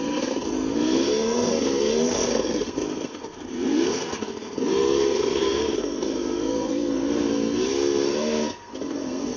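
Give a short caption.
Beta 300RR single-cylinder two-stroke enduro engine revving up and down in repeated throttle bursts as the bike works its way up a rocky trail, with brief drops where the throttle closes. A couple of sharp knocks stand out.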